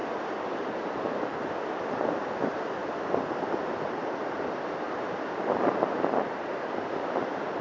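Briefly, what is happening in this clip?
Steady noise of surf breaking on a sandy beach, mixed with wind on the microphone that rises in short louder gusts several times.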